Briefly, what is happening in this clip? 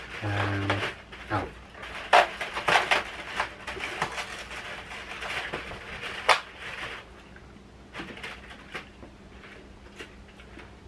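Cardboard Cadbury Dairy Milk advent calendars being handled at speed: doors pushed open and chocolates picked out of the plastic trays, with irregular rustling, crinkling and sharp clicks.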